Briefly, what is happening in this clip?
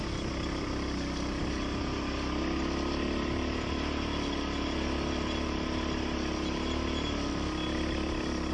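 ATV engine running steadily under way, its pitch wavering up and down with the throttle.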